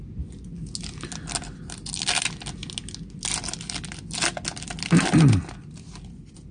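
Foil trading-card pack wrapper being torn open and crinkled by hand: a run of crackling rips starting about a second in, loudest around five seconds in, then stopping.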